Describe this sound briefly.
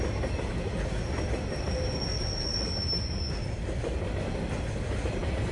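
Freight train of covered hopper wagons rolling past close by: a steady loud rumble and clatter of steel wheels on the rails.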